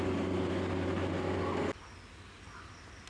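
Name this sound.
engine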